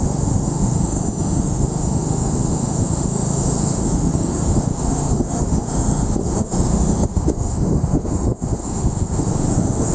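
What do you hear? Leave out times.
Honda Win 100 motorcycle ridden on light throttle, the engine running steadily under a constant rush of wind and road noise. A faint, steady high chirring of night insects runs underneath.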